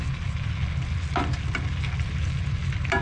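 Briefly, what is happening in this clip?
Canned corn tipped from its tin into a small saucepan and stirred with a wooden spoon: short clusters of ringing clinks and knocks of tin and spoon against the pot, over a steady low hum.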